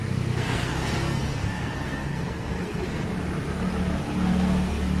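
Street traffic: a motor vehicle's engine running close by, its low hum growing louder and rising slightly in pitch about four seconds in.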